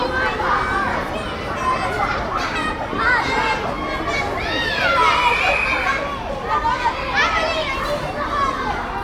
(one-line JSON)
{"title": "St. Mary Abbots Gardens, Drayson Mews, Kensington, London, UK - St. Mary Abbots Gardens school playground", "date": "2019-05-07 13:27:00", "description": "Lunch in the park next to a school playground", "latitude": "51.50", "longitude": "-0.19", "altitude": "20", "timezone": "Europe/London"}